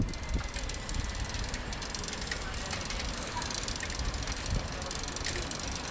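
Ride noise from a bicycle-mounted camera: a steady low rumble of the tyres and wind on the microphone, with frequent small rattles and knocks as the bike rolls over the street surface.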